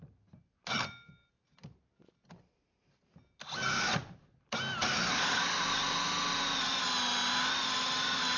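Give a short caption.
DeWalt XR brushless hammer drill boring a large hole saw through a wooden board on speed 3. A few short clicks and knocks come first.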